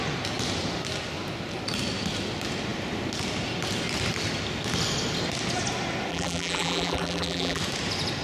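Basketball bouncing on a gym court with scattered sharp knocks, over a steady background of crowd and player voices.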